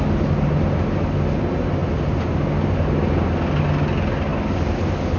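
CH-53 heavy-lift helicopter turning its rotors on deck, its engines and rotor giving a steady low rumble that holds even throughout.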